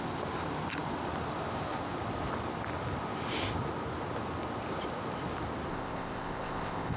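Crickets calling in one continuous, high, steady trill, with a couple of faint clicks.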